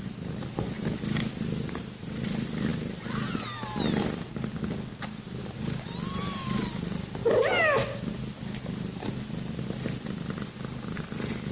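Mother cat purring steadily and faintly while nursing her three-day-old kittens. A few short, thin, high mews from a newborn kitten come about three and a half, six and a half and seven and a half seconds in, the last the loudest.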